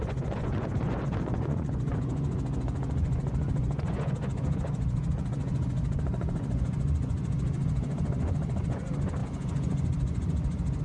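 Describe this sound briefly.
Helicopter in flight, heard from inside the cabin: a steady engine-and-rotor noise with a constant low hum.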